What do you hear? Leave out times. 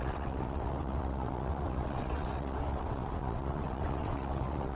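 Steady low rumble under an even wash of outdoor background noise.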